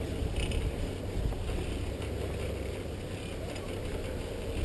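Steady low rumble and hiss while riding an open chairlift: wind buffeting the microphone, with the lift running underneath.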